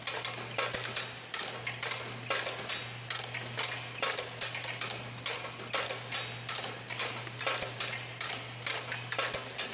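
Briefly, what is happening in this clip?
Automated packaging machine running its cycle: a fast, steady, rhythmic clatter of clicks and knocks from its hose-fed actuators, over a continuous low hum.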